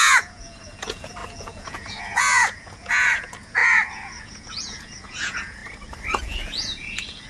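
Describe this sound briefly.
A flock of house crows cawing: loud harsh caws one at a time or in quick runs of two or three, with softer calls between them.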